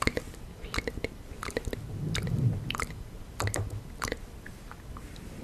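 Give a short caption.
Hair being combed and handled close to the microphone: a dense, irregular run of crackles and rustles.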